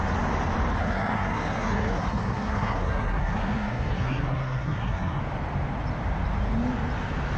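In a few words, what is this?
traffic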